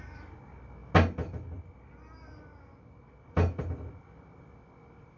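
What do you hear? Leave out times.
Kitchen wall-cupboard door knocking against its frame as a Sphynx cat paws at it.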